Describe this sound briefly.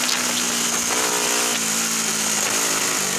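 Race-prepared 1977 Honda 125 twin's four-stroke parallel-twin engine heard onboard at speed, revving up and dropping back repeatedly as it changes gear, with wind rush.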